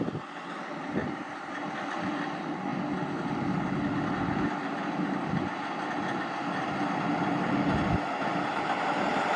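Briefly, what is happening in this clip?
Diesel locomotive drawing closer, its engine growing steadily louder.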